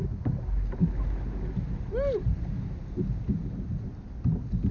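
Wind buffeting the microphone and water sloshing around a fishing kayak, with scattered knocks from rod and landing-net handling while a hooked fish is played. A single short pitched cry rises and falls about two seconds in.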